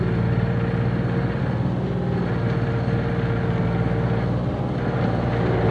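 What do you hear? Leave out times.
Bulldozer engine running under steady load while clearing topsoil, with a steady whine above the engine note.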